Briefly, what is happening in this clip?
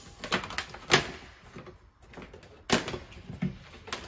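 Electrical wires and small harness parts being handled on a metal workbench.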